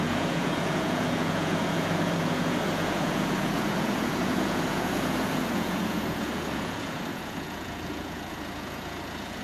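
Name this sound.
tractor engine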